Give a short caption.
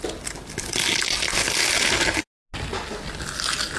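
Close-miked eating sounds in several short clips separated by brief silences: crunchy biting and chewing of breaded fried chicken drumsticks and raw green onion.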